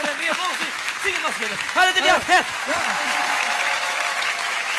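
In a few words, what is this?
applause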